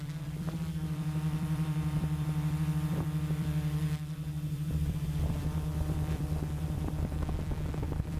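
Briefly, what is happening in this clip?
Tarot Iron Man 650 quadcopter's brushless motors and propellers, heard from the onboard camera: a steady buzzing hum with wind noise over it.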